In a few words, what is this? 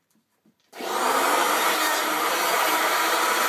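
power planer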